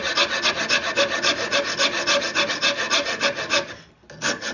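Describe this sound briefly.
Wood rasp filing a hardwood screwdriver handle, with quick back-and-forth scraping strokes. The strokes stop briefly a few times.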